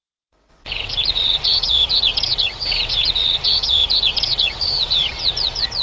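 Songbirds singing a run of quick, high whistled phrases and trills over a steady low background noise, starting about a second in.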